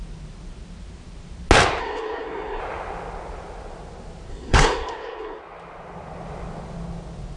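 12-gauge Mossberg Model 500 pump-action shotgun fired three times, about three seconds apart, each shot trailed by a short echo.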